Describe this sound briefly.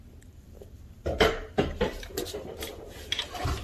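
Handling of a paper-wrapped plush toy and its plastic packaging.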